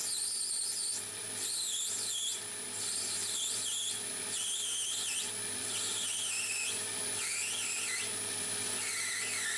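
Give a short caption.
Chinese mini lathe running with a steady high whine while a parting tool is fed into a spinning brass bar.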